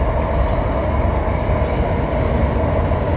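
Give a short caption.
Container freight train wagons rolling steadily past on the rails, a continuous rumble and clatter. Brief high-pitched wheel squeals come through several times.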